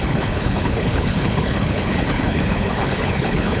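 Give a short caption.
Coal hopper cars of a long freight train rolling past: a steady rumble and clatter of steel wheels on the rails, with thin high ringing tones over it.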